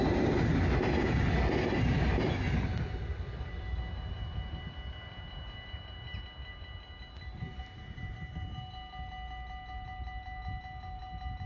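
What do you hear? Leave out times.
Railroad crossing warning bells ringing steadily.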